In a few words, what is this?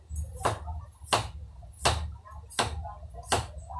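knocking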